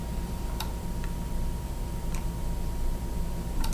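Computer mouse clicking: a few single clicks at uneven intervals and a quick double click near the end, over a faint steady hum.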